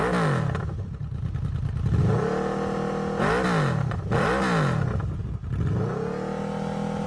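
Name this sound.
motorcycle exhaust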